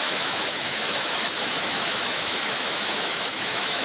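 Heavy rain pouring down on wet, puddled ground: a dense, steady hiss of downpour.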